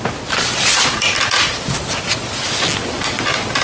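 Light clicks and rustling as a metal ball chain and a cloth rag are handled. A flurry of clicks about a second in, and a few more near the end.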